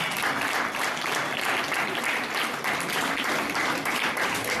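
Audience applauding: many people clapping at once, a dense steady patter of claps.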